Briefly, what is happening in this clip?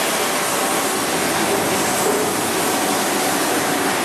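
Steady roar of airliner jet engines, with a faint steady whine.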